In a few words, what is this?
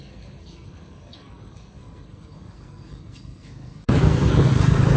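vehicle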